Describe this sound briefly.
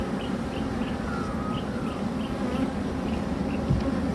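Honey bees buzzing around an open hive while frames are moved, a soft steady hum that the beekeeper judges not cranky.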